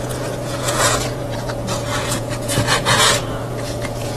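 Soft rubbing and swishing as a hand wipes and mops up wet paint on a paper index card, with two stronger swipes, about a second in and about three seconds in. A steady low electrical hum runs underneath.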